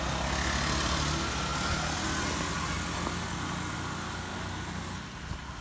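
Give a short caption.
A motor vehicle driving past.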